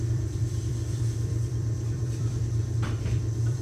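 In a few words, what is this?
train door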